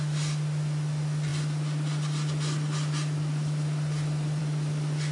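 A steady low hum throughout, with a few faint, short scratchy strokes of a brush on watercolour paper.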